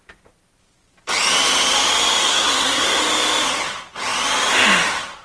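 Small food processor pulsed twice, grinding powdered sugar and flour finer for macarons: one run of about two and a half seconds, then a shorter run of about a second that winds down.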